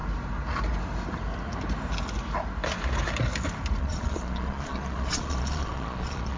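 Steady low rumble of a car cabin, with a few scattered soft clicks and taps from handling a foam takeout container and a drink cup while eating and sipping through a straw.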